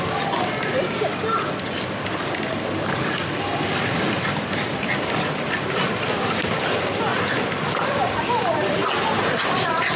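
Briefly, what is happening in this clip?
Two Bichon Frise dogs playing rough.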